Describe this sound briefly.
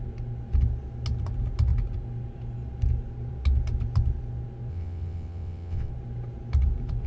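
Typing on a computer keyboard: irregular key clicks, sometimes in quick runs, over a steady low hum.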